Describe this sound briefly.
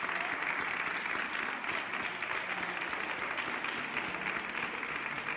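A crowd of schoolchildren clapping and cheering loudly, a dense, steady clatter of many hands and voices.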